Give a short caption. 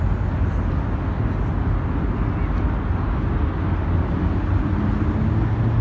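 Steady low rumble of waterfront ambient noise.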